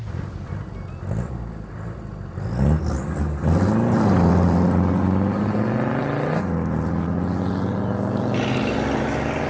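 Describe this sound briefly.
Land Rover Discovery engine working hard off-road, revving up and down repeatedly.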